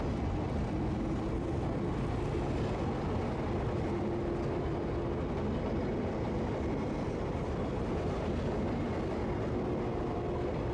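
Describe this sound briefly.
JR 485 series electric multiple unit pulling out and running past, its wheels and motors sounding with a few steady tones over a broad rumble. The sound holds loud.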